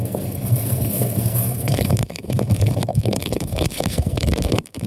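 A steady low hum, then from about two seconds in a rapid, irregular run of clicks, knocks and scrapes from a GoPro action camera being handled close up.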